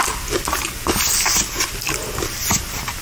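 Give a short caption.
A person chewing and eating sweet corn, with many short wet mouth clicks. A wooden spoon taps and scrapes on a plastic plate.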